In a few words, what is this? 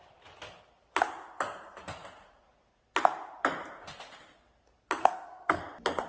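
table tennis ball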